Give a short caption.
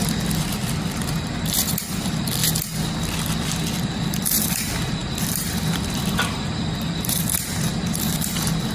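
A plastic-gloved hand handling crisp fried spring rolls, making scattered crinkles and crackles.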